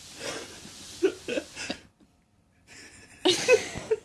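Rustling of a dog bed and blanket as a Chihuahua paws and digs at it, with a few short breathy sounds mixed in, in two spells with a pause in the middle.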